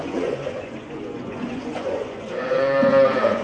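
A cow giving one long moo, starting about two and a half seconds in and lasting just over a second, over the splashing of liquid being stirred in a concrete tank with a pole.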